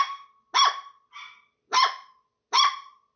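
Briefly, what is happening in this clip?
A small puppy barking in short, high-pitched yaps.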